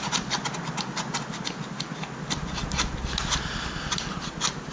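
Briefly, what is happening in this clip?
Utility knife blade scraping and cutting along the edge of a football boot's coated soleplate, with irregular scratchy clicks as it works through the tough material.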